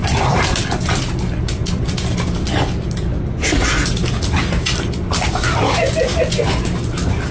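Two Jindo dogs play-fighting, scuffling against each other on the concrete with whines and yips. There is a loud sudden thump about halfway through, and a short run of pulsed whining near the end.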